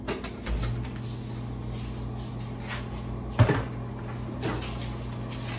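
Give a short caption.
Kitchen cupboard doors and counter items knocking as someone works at the counter.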